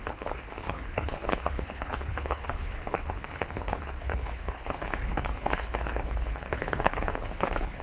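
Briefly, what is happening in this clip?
Steady rain falling on an open umbrella, heard as a dense, even stream of tiny drop ticks.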